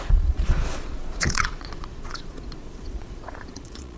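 A few soft low knocks, then a short cluster of small clicks and some fainter ones, from objects being handled on a reading desk close to the microphone, fading into quiet room tone.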